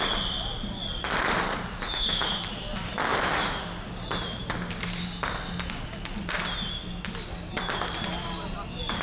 Zhongzheng Rd., Baozhong Township - Firecrackers and fireworks
Firecrackers and fireworks, Many people gathered at the intersection, Traffic sound